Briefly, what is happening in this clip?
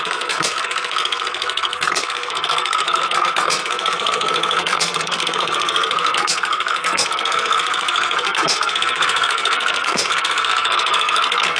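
Homemade model six-cycle hit-and-miss gas engine with a flyball governor running under its own power: a steady mechanical whir and clatter.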